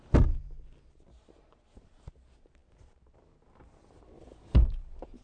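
Two heavy thumps about four seconds apart, from the rear seat parts of a pickup's cab being folded and set down by hand.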